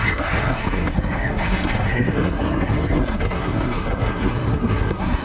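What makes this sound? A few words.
roller coaster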